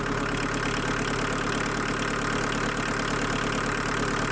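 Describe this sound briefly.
Volkswagen 1.6-litre turbodiesel engine idling while the idle-speed screw on its fuel injection pump is turned up to raise the idle.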